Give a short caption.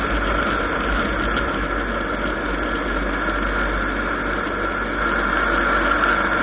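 ULPower piston engine of a Zenith 750 light aircraft, heard from inside the cabin. It runs steadily at low power.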